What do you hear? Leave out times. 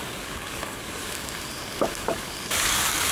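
Chopped vegetables (carrot, onion, mushroom and pepper) sizzling as they fry in a wide black wok over a wood fire, with a few scrapes and knocks of a wooden spatula stirring them.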